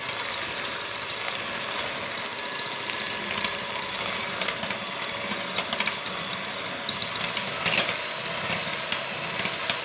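KitchenAid electric hand mixer running steadily at medium speed, its beaters whipping egg whites into meringue in a glass bowl as sugar is added, with occasional light ticks.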